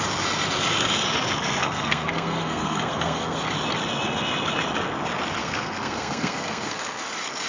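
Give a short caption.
Battery-powered Plarail Spider-Man toy train running on its plastic track: a steady mechanical whirr from its motor and gears, with faint clicks, swelling and easing as the train comes and goes.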